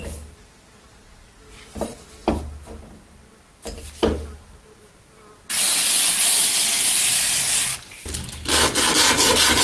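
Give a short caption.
Hand-sanding a steel knife blade with abrasive paper on a block.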